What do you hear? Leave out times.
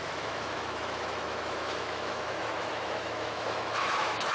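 Hard plastic wheels of a child's tricycle rolling on a concrete floor.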